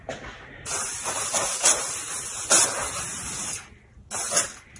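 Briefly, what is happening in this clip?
Preval aerosol sprayer hissing in separate bursts.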